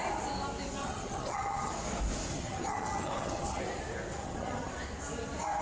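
A dog barking: four short barks a second or more apart.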